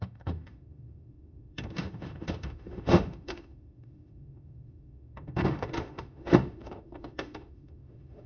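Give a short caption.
Hard plastic clicks and knocks as a laser-printer imaging unit is handled and slid into a Lexmark printer.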